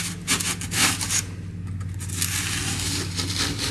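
Razor saw rasping back and forth in a groove cut into a foam rudder, a few irregular scratchy strokes in the first second and a half, then fading out over a low steady hum.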